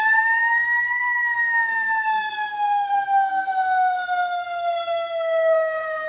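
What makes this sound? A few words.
siren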